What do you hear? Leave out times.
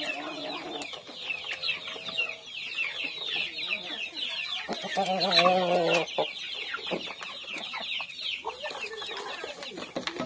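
Young village chickens peeping over and over in quick, high, falling cheeps, with a few lower, drawn-out clucking calls among them.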